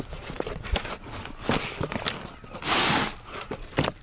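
Scattered rustling and light crunching of wood-chip mulch, soil and cardboard being handled, with a louder, longer rustle about three seconds in.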